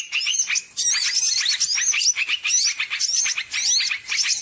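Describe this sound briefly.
Bird-lure (pikat) track for small birds: a dense chorus of many small birds twittering and chirping rapidly and loudly, without a pause.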